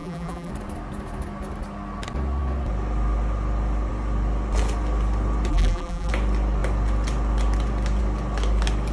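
Pleated paper hand fan waved close to a phone's microphone: from about two and a half seconds in, the air it pushes buffets the mic as a loud low rumble, and the paper pleats flap and click about twice a second.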